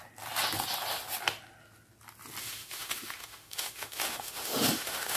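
Crinkling and rustling of a diamond painting kit's plastic packaging being handled, with a short pause about two seconds in.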